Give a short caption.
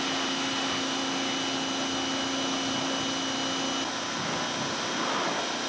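Pressure washer spraying water onto a small electric trials motorbike.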